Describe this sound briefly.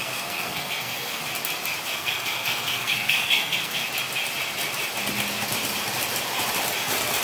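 O-scale electric model train running on its track: a steady whir with fast, even clicking, swelling louder a few times as the train passes close.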